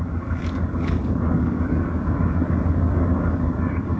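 Low steady background rumble inside a car cabin, with two faint ticks within the first second or so.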